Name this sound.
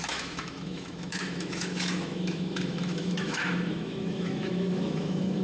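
hard drive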